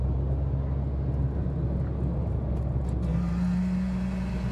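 Engines of drag-racing vehicles idling at close range, with one brought up to higher revs and held there for about a second, about three seconds in.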